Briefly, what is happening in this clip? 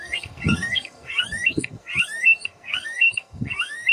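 Smooth-billed ani calling.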